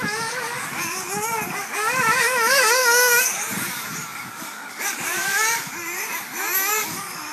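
Several 1/8-scale nitro buggy engines whining and revving as they race round the track. About one and a half seconds in, one comes closer and is loudest for a second and a half, its pitch warbling rapidly up and down as the throttle is worked.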